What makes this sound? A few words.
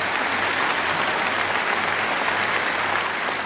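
audience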